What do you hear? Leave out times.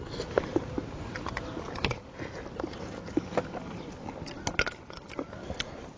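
People eating seafood stew: chewing and slurping broth, with many small clicks of chopsticks and shells against bowls and the metal pan.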